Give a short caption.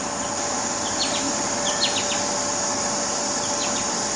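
Steady high-pitched insect chorus.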